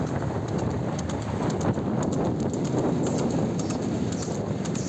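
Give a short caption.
Water buffalo bull's hooves clattering on the road as it runs pulling a two-wheeled racing cart, mixed with a motorcycle running alongside.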